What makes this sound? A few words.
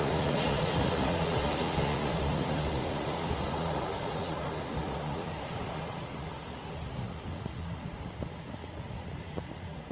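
turboprop aircraft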